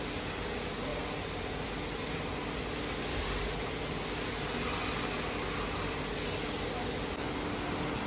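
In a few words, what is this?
water hose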